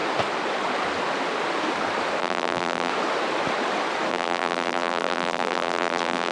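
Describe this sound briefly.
The Jamieson River's water running.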